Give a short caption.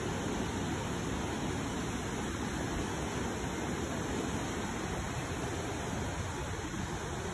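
Ocean surf washing onto the beach: a steady rushing of breaking waves.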